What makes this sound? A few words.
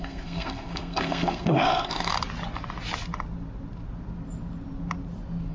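handling noise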